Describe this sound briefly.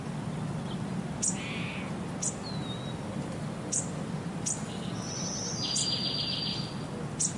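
Birds chirping.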